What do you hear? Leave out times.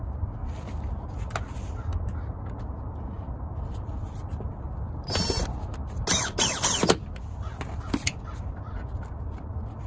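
Cordless impact wrench running in several short bursts, its motor pitch gliding up and down, as the wheel's lug bolts are run in and tightened.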